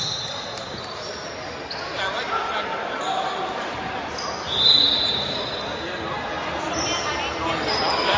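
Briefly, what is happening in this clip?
Basketball game play in an echoing gym: a ball bouncing on the hardwood floor, sneakers squeaking several times, and players and spectators calling out indistinctly.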